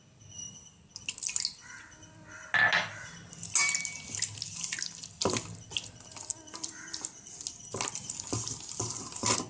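Thick, wet spice paste being mixed and squeezed by hand in a stainless steel bowl: irregular squelches and smacks, with fingers scraping the metal. The sounds come thickest from about two and a half seconds in.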